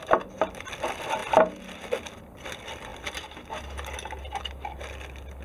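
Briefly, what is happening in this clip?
A clear plastic bag crinkling and rustling as the bagged plastic sprues of a model kit are handled, with irregular sharper clicks and rattles of the plastic parts.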